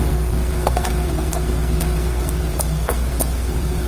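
A few scattered light clicks and taps of hard plastic as hands handle an outdoor Wi-Fi access point and fit its white antenna, over a steady low hum.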